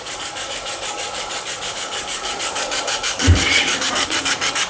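Phone spirit-box app sweeping: a hiss chopped into rapid, even pulses, about seven a second, growing louder. One dull thump about three and a half seconds in.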